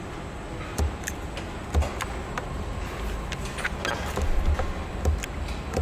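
Car assembly line noise: a steady low machinery hum with about a dozen irregular metallic clicks and clanks of tools and parts, some ringing briefly.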